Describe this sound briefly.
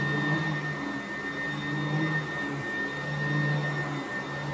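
Sanitaire commercial upright vacuum cleaner running steadily on carpet, with a constant high motor whine.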